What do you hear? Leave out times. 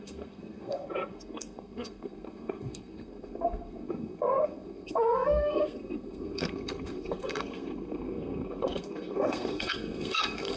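Kittens mewing.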